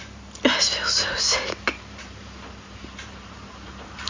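A woman crying: one breathy, whispery sob starting about half a second in and lasting just over a second.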